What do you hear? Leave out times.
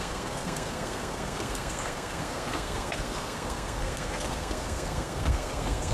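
Outdoor ambience with a steady hiss, a few brief high chips from small birds and scattered light ticks.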